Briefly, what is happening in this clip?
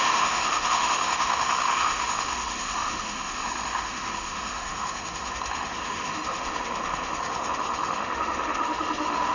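Bell UH-1D Huey helicopter running, its rotor giving a fast, steady mechanical chop.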